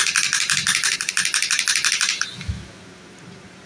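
Touch-up paint pen being shaken hard, the mixing ball inside rattling in quick, even clicks about ten times a second. The rattling stops about two and a half seconds in, followed by a small knock.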